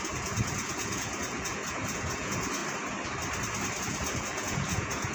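Thin curry broth at a boil in a pan on the stove, bubbling steadily.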